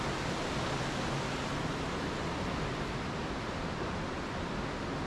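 Steady rushing of the gorge's stream, an even, unbroken wash of water noise, heard from a rock tunnel beside it.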